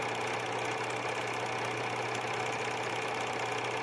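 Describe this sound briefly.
Super 8 film projector running steadily: an even mechanical whir over a low hum.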